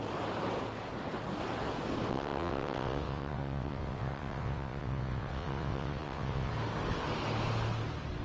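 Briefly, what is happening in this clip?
Ocean surf.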